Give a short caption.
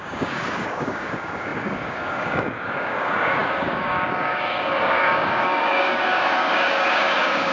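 Twin GE90 turbofans of a Boeing 777-200ER on final approach at approach power, swelling to a loud roar as the airliner passes close by.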